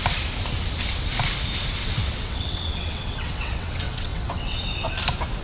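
Woodland ambience: short high chirps repeating about once a second over a steady faint high tone and a low rumble of wind.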